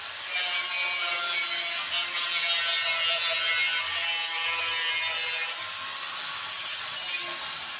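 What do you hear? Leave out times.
Handheld angle grinder working the metal of a truck radiator tank, a loud abrasive whine. It comes in several passes with short let-ups between.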